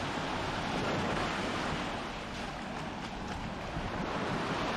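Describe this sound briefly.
Small waves breaking and washing up on a sandy shore.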